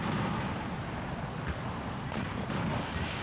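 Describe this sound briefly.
Fireworks display: aerial shells bursting with several sharp bangs.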